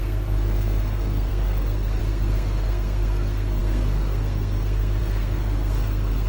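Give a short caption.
Steady low background hum that holds unchanged throughout, with no distinct sounds from the brushing.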